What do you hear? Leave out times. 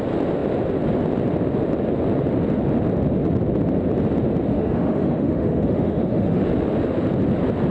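Wind rushing over the camera microphone in flight under a tandem paraglider.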